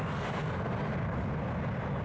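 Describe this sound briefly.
A United Boeing 737's twin jet engines spooling up to takeoff power as it begins its takeoff roll.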